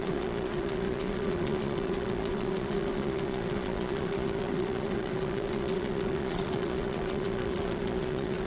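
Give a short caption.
New Holland 4040F vineyard tractor running with its Colombardo single-blade hedge trimmer driven, a steady machine whine over the engine.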